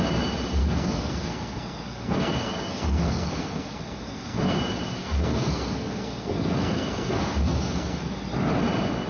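Machinery running in a steady repeating cycle of about two seconds, each cycle a swell of clattering noise with a low thud and a faint whistle.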